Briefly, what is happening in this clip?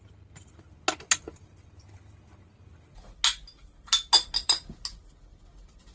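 Ceramic and plastic bathroom items clinking and knocking as they are picked up and set down on a sink counter.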